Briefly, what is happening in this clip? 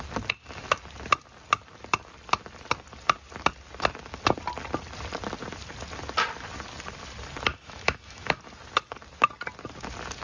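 Knife being batoned through small pieces of firewood.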